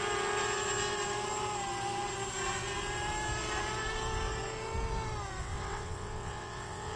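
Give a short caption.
Tarot 250 quadcopter's four Emax brushless motors and propellers whining in flight, the pitch rising and falling as the throttle changes, with wind rumbling on the microphone.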